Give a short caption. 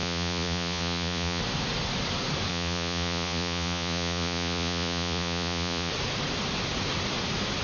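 Waterfall on a river, water falling in a steady, even rush with no change.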